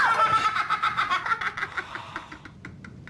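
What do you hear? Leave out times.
People laughing: a long, loud fit of laughter.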